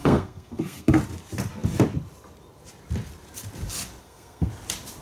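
Lumber being handled on a plywood work table: a string of irregular wooden knocks and thuds, about nine in all, as the boards are moved and set in place.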